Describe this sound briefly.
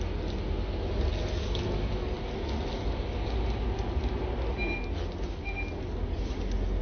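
A Scania K230UB bus heard from inside the cabin while under way: a steady low engine rumble.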